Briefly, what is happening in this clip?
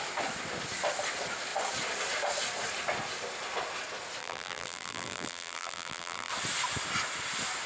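SNCF 241P 4-8-2 Mountain-type steam locomotive approaching and rolling past.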